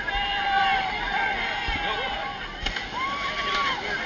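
Distant voices of a crowd, with a few drawn-out shouts and calls, one rising and falling near the end, and a single sharp click about three seconds in.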